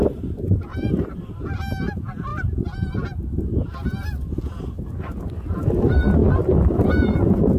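A flock of geese honking in flight overhead, many short calls in quick succession. A low rumble runs underneath and grows louder about five and a half seconds in.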